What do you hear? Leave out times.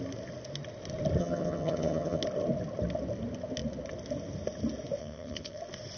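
A scuba diver breathing through a regulator, heard underwater.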